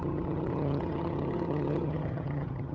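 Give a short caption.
Harley-Davidson Sportster 1200 Roadster's air-cooled V-twin running loud through cheap slash-cut mufflers with no baffles.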